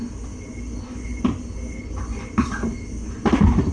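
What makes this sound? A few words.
handling noise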